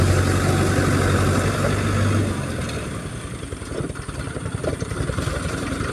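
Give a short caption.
Mahindra Arjun 555 tractor's diesel engine running steadily while driving a 7-foot Shaktiman rotavator through flooded paddy mud, without strain.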